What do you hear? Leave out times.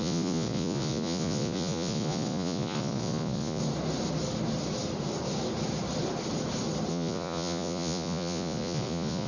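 Board duster rubbing across a chalk blackboard in rapid, evenly repeated strokes, wiping the chalk off.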